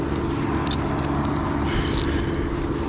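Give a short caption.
A steady, unchanging engine hum runs throughout, with scattered light clicks and clinks over it.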